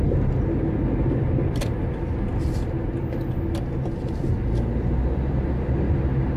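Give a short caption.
A car driving, heard from inside the cabin: a steady low rumble of engine and tyre noise, with occasional light clicks and knocks.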